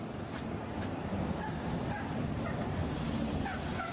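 Steady outdoor street noise, mostly a low rumble of road traffic, with a few faint short chirps about halfway through and again near the end.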